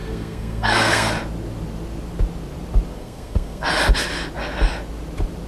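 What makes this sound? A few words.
footsteps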